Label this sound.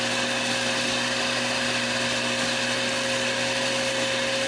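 vacuum cleaner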